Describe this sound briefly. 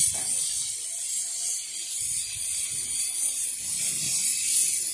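Cicadas chirring: a steady, high-pitched rasping drone that flickers but never stops.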